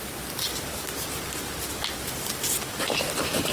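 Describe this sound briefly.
Reformed gym chalk chunks and loose powder crumbling and crunching under fingers: scattered soft crackles.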